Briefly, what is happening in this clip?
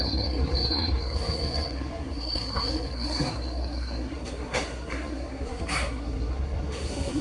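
Heuliez GX 137 city bus with an Iveco Tector 7 diesel engine, running as the bus drives.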